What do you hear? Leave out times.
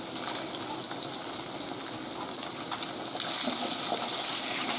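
Rohu fish pieces sizzling as they shallow-fry in hot oil in a metal kadai.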